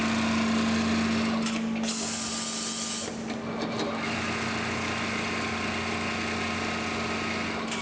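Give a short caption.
XIDO computerized template sewing machine stitching a jacket panel clamped in a clear plastic template, its needle and motor running with a steady hum.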